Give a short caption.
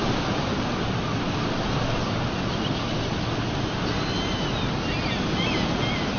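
Ocean surf washing steadily on the shore, with seagulls calling over it.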